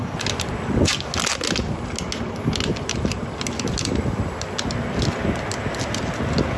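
Crinkling and crackling of a Japanese curry roux pack's plastic tray and foil-backed peel-off lid as it is handled and peeled open by hand, a run of sharp crackles, densest about a second in.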